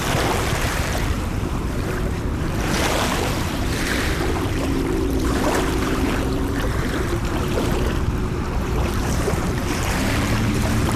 Pirita Beach Tallinn, waterfront
recording from the Sonic Surveys of Tallinn workshop, May 2010